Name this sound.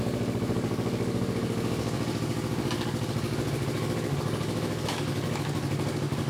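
motorcycle engine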